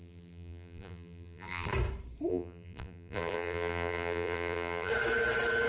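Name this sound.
stand mixer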